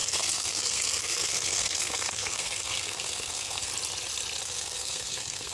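Canal water pouring into a bamboo basket fish trap packed with small live fish: a steady splashing hiss with fine crackling clicks, growing gradually quieter.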